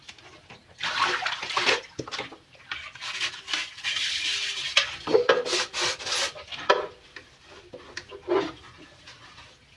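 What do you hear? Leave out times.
Washing up at a sink: water from a tap splashing over a metal steamer pot, with knocks and clatter of pots and pans.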